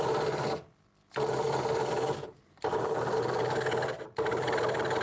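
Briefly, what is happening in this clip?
Craftsman 22-inch scroll saw, fitted with a replacement motor, running and cutting through a thin wooden board: a steady motor-and-blade hum with a strong held tone, broken by about a dozen short dips in level.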